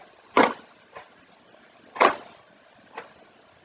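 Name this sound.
plastic packaging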